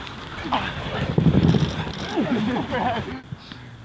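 Men's voices on a training pitch, calling out and laughing, with a brief run of loud thumps about one and a half seconds in.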